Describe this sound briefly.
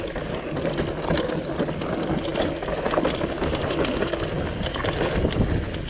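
Mountain bike ridden over rocky singletrack: tyres rolling and crunching over rock and dirt, with a steady clatter and rattle of the chain and frame as the bike is jolted by the rocks.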